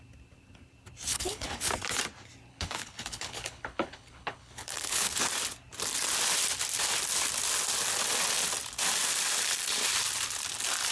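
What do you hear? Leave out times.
Light rustling and clicks of a paper colour chart being handled.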